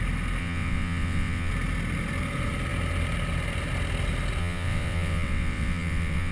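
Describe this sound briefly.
de Havilland Chipmunk's piston engine and propeller running steadily, heard from the cockpit.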